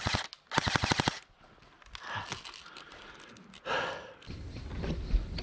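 Airsoft rifle firing in rapid full-auto bursts: one burst ends about half a second in, and a second short burst follows a moment later.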